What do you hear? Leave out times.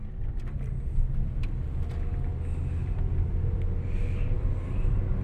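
Car heard from inside the cabin while driving.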